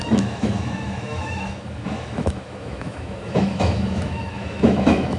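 Electric commuter train running along the track, heard from inside the front car: a steady low running hum with wheels clicking and knocking over rail joints and points every second or so.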